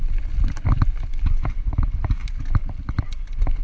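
Mountain bike clattering over a rough dirt trail: irregular sharp clicks and knocks from the frame, chain and fork as the tyres jolt over roots and bumps, over a steady low rumble.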